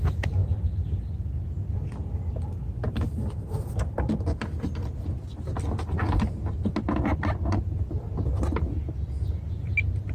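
Handling noise and footsteps: scattered clicks, knocks and rustles from a hand-held phone carried alongside a truck, over a steady low hum, with a few short high chirps near the end.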